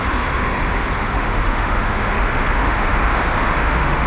South Tibet Road, Shanghai - on the road
Walking on the road, Traffic Sound, Binaural recording, Zoom H6+ Soundman OKM II